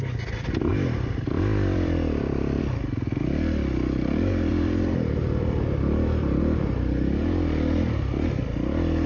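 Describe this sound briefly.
Dirt bike engine running under way.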